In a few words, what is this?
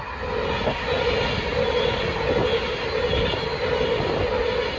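train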